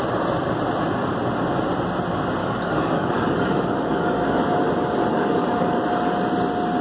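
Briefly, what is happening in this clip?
Automatic tunnel car wash heard from inside the car cabin: water spray and soapy washing equipment working over the windows and body, a steady rushing noise that swells now and then.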